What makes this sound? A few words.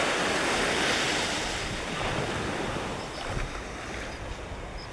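waves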